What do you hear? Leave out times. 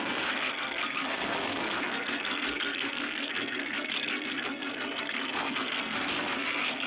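Freshly rebuilt Chevy 350 small-block V8 running loud and steady through open exhaust headers.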